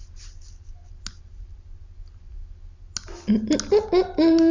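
A few sharp computer-mouse clicks. Then, about three and a half seconds in, a woman hums a thoughtful "hmm" that steps up in pitch and holds on one steady note to the end.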